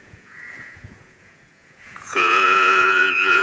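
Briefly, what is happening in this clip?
A man chanting slowly in long, drawn-out held notes.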